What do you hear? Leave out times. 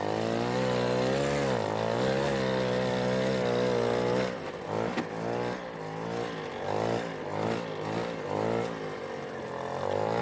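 Small Piaggio engine running under throttle, its pitch rising and falling as it revs.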